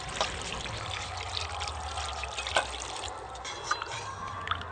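Water poured from a steel jug into a clay cooking pot of curry, splashing onto the meat and potatoes. The pouring stops about three seconds in, followed by a few light knocks of a ladle stirring in the pot.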